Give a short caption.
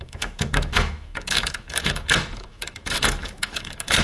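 Metal key worked in a lock over and over: sharp irregular clicks and rattles, with short scraping stretches as it slides in and turns.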